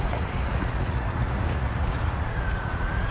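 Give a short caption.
Electric ducted fan of an RC F-4 Phantom II jet whining at low throttle while it taxis, the thin whine drifting up and down in pitch. A low wind rumble on the microphone runs under it.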